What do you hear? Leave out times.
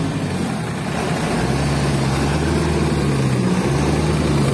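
Heavy diesel engine working under load during a rope tow of a truck stuck in mud.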